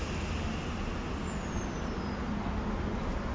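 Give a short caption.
Busy railway station ambience: a steady low rumble and noise.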